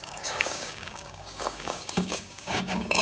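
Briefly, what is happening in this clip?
Close-miked eating sounds: people chewing rice and curry eaten by hand, with wet mouth clicks and smacks, and fingers scraping and tapping steel plates.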